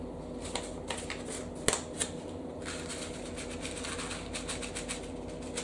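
Rustling of a paper seed packet and small clicks and taps of seeds being handled and sown by hand into compost-filled pots, with one sharper click about one and a half seconds in.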